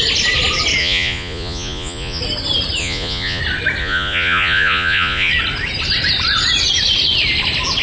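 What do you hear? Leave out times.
Birds singing.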